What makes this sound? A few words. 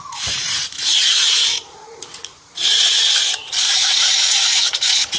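fishing reel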